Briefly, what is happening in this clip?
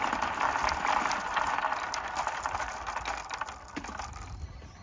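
Many marbles and balls rolling down a wooden chute in a steady clatter.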